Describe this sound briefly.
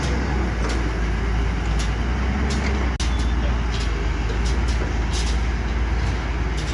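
Caterpillar hydraulic excavator's diesel engine running steadily under working load as the boom and bucket move, a deep continuous drone with occasional light ticks.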